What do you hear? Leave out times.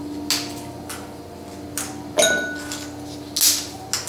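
Pistachio shells cracking open between the fingers, with shells and nuts clicking onto a hard countertop.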